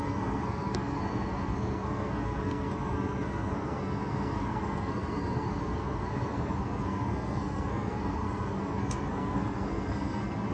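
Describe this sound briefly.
Steady jet airliner engine and airflow noise heard inside the passenger cabin, a constant rumble with a low hum that holds level throughout.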